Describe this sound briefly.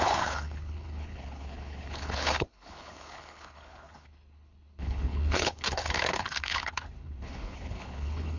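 A car tyre rolling slowly over small foods and crushing them.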